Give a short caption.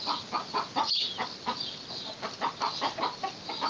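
Domestic hens clucking, a long string of short calls with brief clusters and pauses.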